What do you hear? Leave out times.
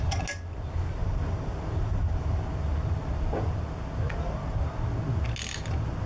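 Ratchet spanner clicking and metal knocking as the bolt of a homemade puller is wound tighter against a Villiers 11e Dynastart still stuck fast on its crankshaft taper.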